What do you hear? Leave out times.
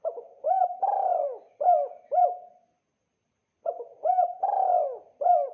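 Spotted dove (derkuku) cooing.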